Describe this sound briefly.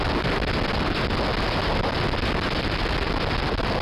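Steady rush of wind and road noise from a motorcycle riding at highway speed, with wind buffeting the microphone.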